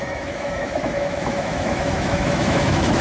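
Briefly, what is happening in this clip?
Steam locomotive British India Line, a Merchant Navy class Pacific, approaching and passing close by at speed.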